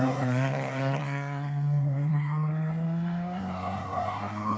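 Rally cars sliding through a tarmac bend: engines held at high revs with a steady note that sags slightly, and tyres squealing in wavering tones partway through and near the end.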